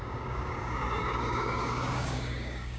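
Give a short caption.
A car driving past close by.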